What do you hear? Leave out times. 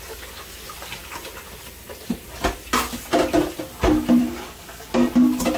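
Dishes being washed at a kitchen sink.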